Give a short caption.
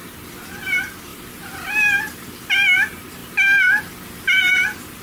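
A domestic cat meowing over and over.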